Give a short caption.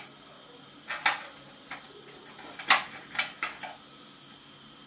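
Pressure cooker lid being set on the steel pot and locked down: a string of sharp metal clicks and clanks, irregularly spaced.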